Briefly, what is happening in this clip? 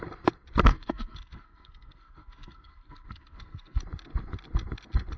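Camera strapped to a running dog's harness jostling with each stride.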